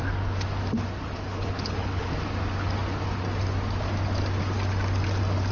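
Canal water splashing and churning as a heavy rusted metal object is hauled up the bank on a magnet-fishing rope, with one sharp knock about a second in, under a steady low hum.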